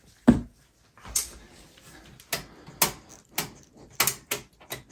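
Handling clicks and knocks inside a desktop PC's metal case as a small network expansion card is worked out of its slot: one sharp knock about half a second in, then a string of lighter clicks.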